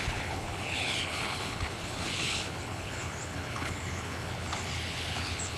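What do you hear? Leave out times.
Inline figure skates on Synergy 89A 72 mm wheels rolling on a hard tennis-court surface.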